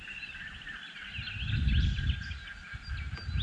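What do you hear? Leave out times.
Small birds chirping and trilling in the background.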